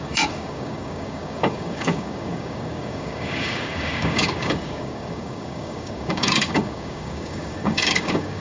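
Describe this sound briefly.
Hand tools and loose metal parts clicking and knocking as a car battery and its tray are unbolted and lifted out.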